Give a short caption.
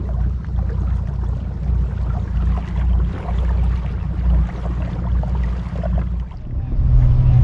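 Wind buffeting the action camera's microphone over open river water, a steady low rumble.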